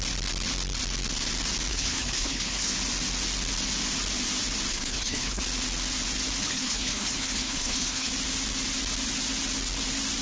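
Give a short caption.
Racing kart's Briggs & Stratton Animal single-cylinder four-stroke engine running hard at speed, under heavy wind rush over the onboard microphone.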